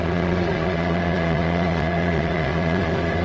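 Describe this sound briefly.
Kubota 2150 compact tractor's diesel engine running at a steady speed.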